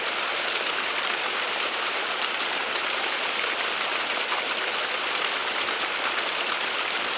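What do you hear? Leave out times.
Small waterfall splashing steadily: an even, unbroken rush of falling water.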